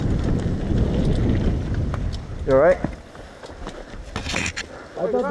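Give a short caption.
Wind buffeting a helmet-mounted camera and a mountain bike rattling down a rocky trail at speed.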